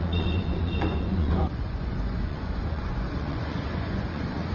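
Street traffic: a heavy vehicle's engine rumbles low for about the first second and a half, then fades to steady road noise.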